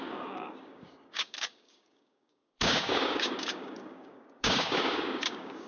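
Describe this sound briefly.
Three 12-gauge pump-action shotgun shots firing 3.5-inch magnum buckshot shells, each with a long echoing tail.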